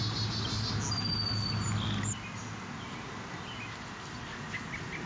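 Outdoor ambience of small birds chirping over a steady low hum. The hum and chirps cut off abruptly about two seconds in, leaving quieter open-air background with faint high ticks.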